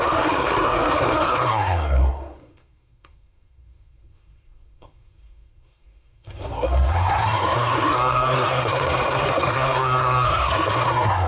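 Electric needle-felting machine running, its needles punching wool into felt. The motor winds down and stops about one and a half seconds in, is quiet for about four seconds, then winds back up around six and a half seconds in and runs steadily until it slows to a stop at the end.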